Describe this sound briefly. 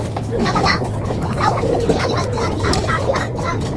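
Indoor playground din: children's voices and bits of chatter with short clinks and knocks, over a steady low hum.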